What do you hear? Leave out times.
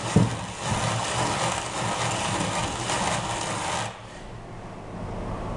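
Dienes hand-cranked conical burr coffee grinder grinding a 7-gram dose of coffee beans.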